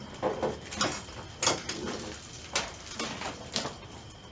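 Irregular sharp knocks, clicks and scrapes, about half a dozen, of car interior trim and parts being worked loose and handled.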